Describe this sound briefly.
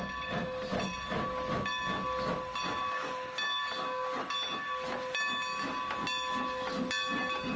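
Great Western No. 90, a 2-10-0 steam locomotive, working a train with a regular exhaust chuff over a continuous hiss and steady tone of escaping steam.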